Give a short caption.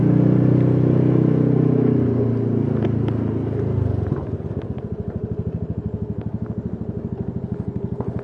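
Motorcycles running at low speed while one tows the other, a steady engine drone mixed with road and wind rumble.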